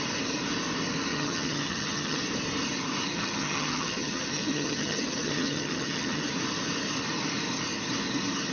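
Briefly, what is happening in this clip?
UH-60 Black Hawk helicopter running on the ground, its twin turboshaft engines giving a steady turbine whine and rush while the main rotor turns.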